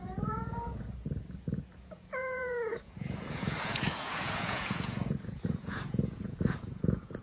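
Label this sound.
cat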